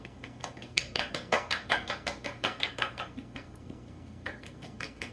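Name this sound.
face patting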